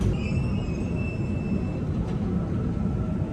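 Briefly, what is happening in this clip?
Seoul Metro Line 2 subway train heard from inside the car as it brakes into a station: a steady low rumble.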